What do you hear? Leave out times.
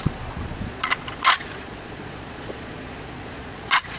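AK-47 rifle firing on full auto.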